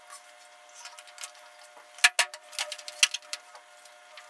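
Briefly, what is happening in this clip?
Eating sounds: forks clicking and scraping against aluminium foil trays of macaroni béchamel, with chewing and the handling of roast chicken, as scattered sharp taps.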